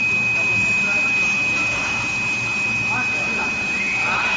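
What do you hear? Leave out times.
A PET preform injection moulding line running.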